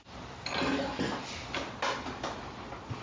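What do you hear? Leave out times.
Short metal-on-metal clicks and clanks from a double cardan U-joint and its yokes being handled and fitted in a bench vise.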